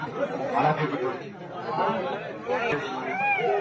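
Several people talking at once, starting abruptly.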